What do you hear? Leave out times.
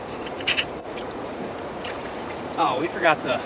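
Steady hiss of flowing river water.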